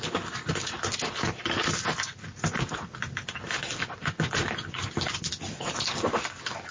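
Handling noise of a padded fabric recorder bag as a Zoom F6 recorder is slid into it and the flaps are worked: irregular rustling, scraping and small clicks and knocks.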